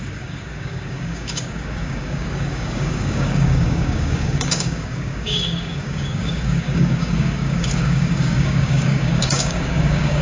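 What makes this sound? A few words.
engine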